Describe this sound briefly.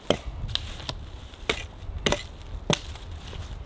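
Hatchet chopping into a small tree trunk.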